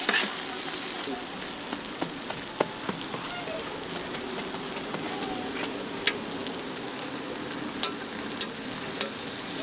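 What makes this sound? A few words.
griddle frying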